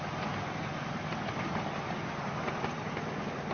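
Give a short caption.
Petrol-hydraulic miniature railway locomotive running steadily as it hauls the train.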